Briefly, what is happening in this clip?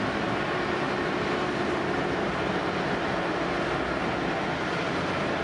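Steady rumble of outdoor noise with a faint hum of running machinery in it.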